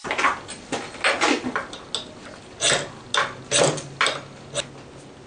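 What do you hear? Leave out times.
A ferrocerium fire-steel rod scraped down the filed, squared-off spine of a fixed-blade knife held in a vise, testing that the spine will strike sparks.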